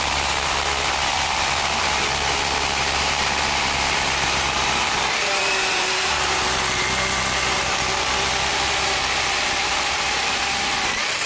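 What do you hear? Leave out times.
Power drill with a long bit boring down into a wall footing.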